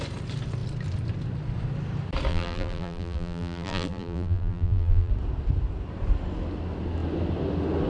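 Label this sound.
ice cubes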